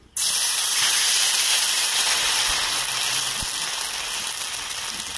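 Rice batter for chitau pitha hitting a hot kadai and sizzling: a loud hiss that starts suddenly about half a second in as the ladleful is poured, then slowly dies down as the pancake begins to set.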